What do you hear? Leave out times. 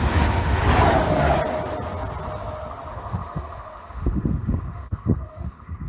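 A TGV high-speed train passing close by at speed.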